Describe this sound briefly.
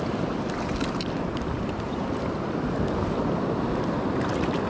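River water flowing steadily: a constant, even rush of current, with a few faint light splashes.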